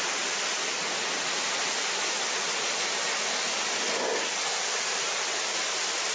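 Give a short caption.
Pressure washer lance jet blasting water onto tiles: a loud, steady hiss.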